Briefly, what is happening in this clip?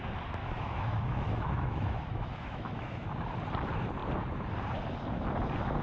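Wind buffeting the camera microphone over the rush and splash of water off a kiteboard skimming across the sea, a steady loud noise with no letup.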